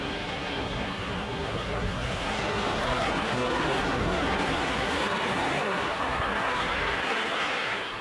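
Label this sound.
ocean waves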